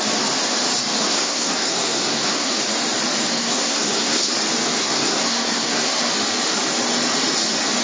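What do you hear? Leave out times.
Compressed-air paint spray gun hissing steadily as it sprays paint.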